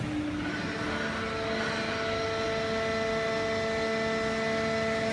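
Fully automatic horizontal hydraulic baler with its infeed conveyor running: a steady machine drone with several steady whining tones, growing a little louder and stronger about half a second in.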